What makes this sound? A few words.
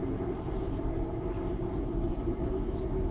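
ambient rumble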